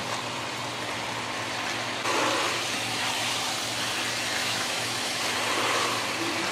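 Food sizzling in a pan on the stove, a steady hiss that steps up in level about two seconds in, over a faint low hum.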